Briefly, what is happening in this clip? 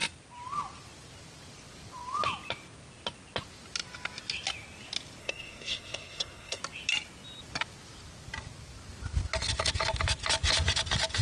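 Sickle blade shaving and scraping along a green bamboo strip in quick repeated strokes, with many small clicks. After a few scattered taps.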